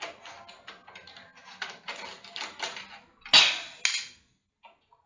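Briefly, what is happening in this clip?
Small clicks and knocks of parts being handled inside an open desktop computer case.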